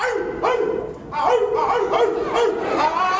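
Human voice barking like a dog in short repeated woofs, about two a second: the bark of the Omega Psi Phi fraternity.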